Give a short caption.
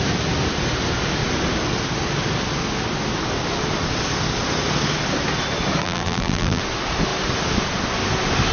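Komatsu long-reach excavator's diesel engine working under load.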